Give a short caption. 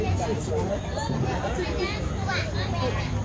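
Overlapping voices of players and onlookers talking and calling out, none of it clear.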